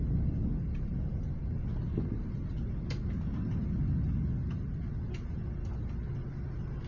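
Low, continuous rumble of distant thunder during a nighttime thunderstorm, with a few scattered sharp ticks. It swells again near the end.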